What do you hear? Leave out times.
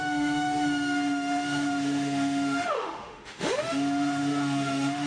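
Orbital sander running at a steady pitch while sanding filler on a plastic bumper bar.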